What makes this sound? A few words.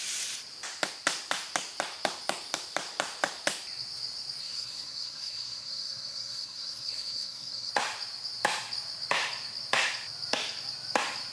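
insects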